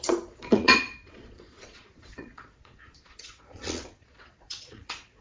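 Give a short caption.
Chopsticks and spoons clicking against ceramic bowls and a plate, with chewing, as two people eat. The clicks are short and scattered.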